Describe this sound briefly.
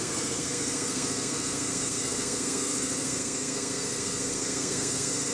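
EF64 1000-series electric locomotive standing with its auxiliary machinery running: a steady mechanical hum with whining tones.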